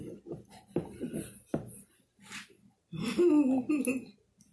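A toddler drinking a smoothie from a small glass: a few sharp clicks in the first two seconds, then a short hiss, and a brief vocal sound with a wavering pitch a little after three seconds in, the loudest sound.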